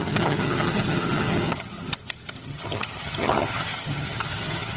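Sliced onions and garlic sizzling in hot oil in a clay pot, stirred and scraped with a wooden spatula. A steady low hum runs underneath, and the frying dips quieter for about a second around two seconds in.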